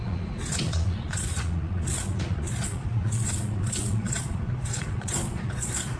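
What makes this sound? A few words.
vegetable peeler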